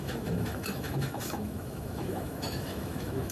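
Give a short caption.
A metal spoon and wooden chopsticks clicking and scraping against a ceramic rice bowl, with a few sharp clinks spread through, over steady low background noise.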